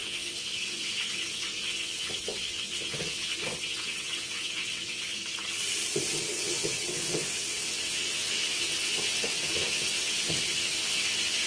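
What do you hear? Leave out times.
Whole spices and curry leaves frying in hot oil in a wok.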